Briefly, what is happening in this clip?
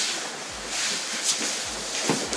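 Hair being combed and cut with scissors: a run of short rustling hisses from comb strokes through the hair.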